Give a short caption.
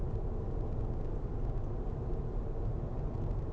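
Steady road and engine rumble inside the cabin of a vehicle cruising at highway speed.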